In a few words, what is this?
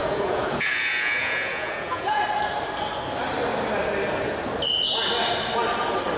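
basketball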